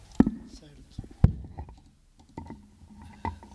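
Sharp knocks and bumps from a microphone being handled while the speaker's laptop is set up, the two loudest about half a second and one and a half seconds in, with softer knocks later. Low murmured voices run beneath.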